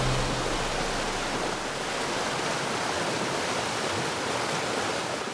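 Large waterfall in heavy spring flow, a steady rushing roar of falling water that fades out near the end.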